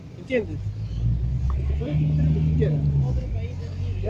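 Low, steady rumble of a vehicle engine running close by, coming in about a second in, with short bits of voices over it.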